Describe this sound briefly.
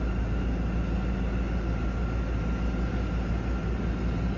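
Big Bud tractor's big diesel engine running steadily under road travel, a loud deep drone with a faint steady whine above it.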